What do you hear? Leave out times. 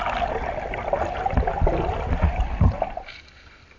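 Water sloshing and gurgling around a camera held under the sea surface, with a few sharp knocks along the way.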